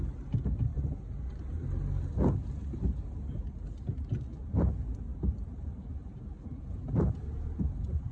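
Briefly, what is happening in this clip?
Four-wheel-drive vehicle's engine running with a steady low rumble, heard from inside the cabin.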